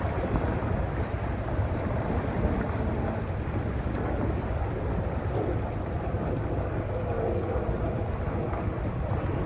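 A lake passenger boat under way, heard from on board: a steady low rumble with water rushing past the hull and wind buffeting the microphone.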